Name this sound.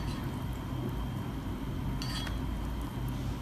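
tableware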